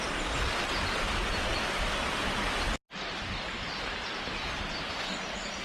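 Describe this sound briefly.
Woodland birds calling, many short repeated calls.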